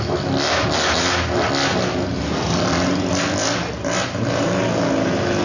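Car engine through a loud straight-pipe exhaust, revving up and down as the car pulls away slowly. The revs drop briefly about four seconds in, then climb again.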